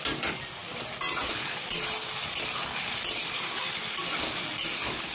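A spatula scrapes against a wok (kadai) as it stirs fried potato cubes and peas through sizzling spiced masala. Sharp scrapes come about one to two times a second over a steady sizzle.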